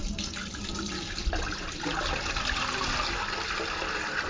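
Water pouring steadily from a metal pitcher into a large enamel pot with a wire rack in the bottom, growing a little fuller about one and a half seconds in.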